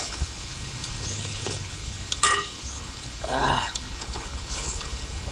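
Eating sounds: a metal spoon clinks against a dish about two seconds in, with a few lighter clicks and a short mouth noise a second later. Under it is a steady low wind rumble on the microphone.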